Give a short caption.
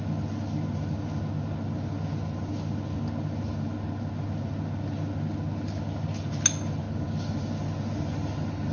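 A steady low mechanical hum throughout.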